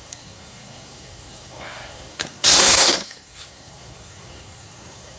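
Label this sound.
impact wrench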